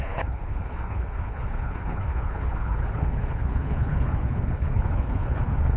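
Boeing 737 on final approach: the jet's engines a steady rumble and hiss that grows gradually louder as the airliner nears.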